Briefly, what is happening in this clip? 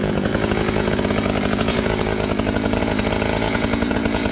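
Two-stroke chainsaw.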